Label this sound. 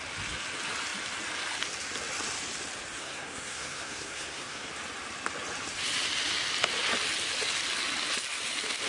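frying food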